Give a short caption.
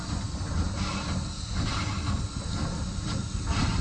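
Nevada Northern Railway No. 40, a Baldwin 4-6-0 steam locomotive, working slowly.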